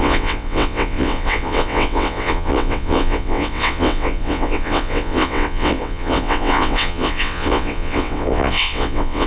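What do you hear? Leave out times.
Close-up mouth sounds of a person biting into and chewing a crunchy rolled food: a steady run of crisp crunches and wet chewing clicks, with a few sharper, louder bites scattered through.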